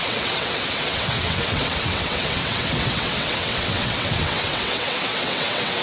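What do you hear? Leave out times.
Steady rushing hiss of a 70-metre waterfall falling into its pool.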